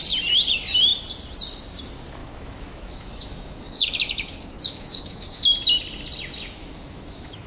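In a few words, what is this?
birds, water splashing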